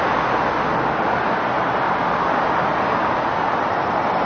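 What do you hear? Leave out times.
City traffic ambience.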